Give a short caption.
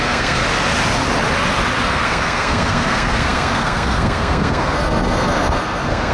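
Street traffic, with cars passing along a city road, mixed with wind rumbling on the microphone.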